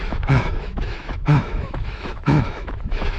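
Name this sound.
treadmill running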